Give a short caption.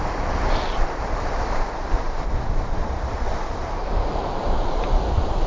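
Wind buffeting the microphone in uneven gusts, over a steady rushing noise.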